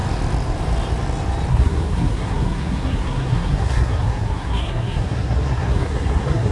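Steady low rumble of a Boeing 777-300ER airliner on final approach, its engines and the rushing air heard from inside the aircraft. A short high chirp sounds right at the start.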